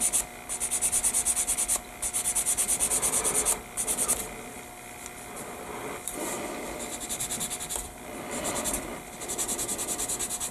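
A sanding stick rubbed back and forth over the edge of a small plastic model-kit part, cleaning up gate marks: a quick, rhythmic scratchy rasp, about ten strokes a second, in several runs, fainter in the second half.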